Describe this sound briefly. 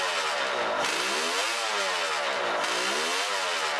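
Suzuki TR750 three-cylinder two-stroke racing engine running, revved up and down again and again by hand on the throttle.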